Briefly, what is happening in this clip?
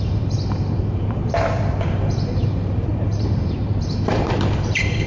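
Outdoor ambience of a steady low hum and rapid high chirping.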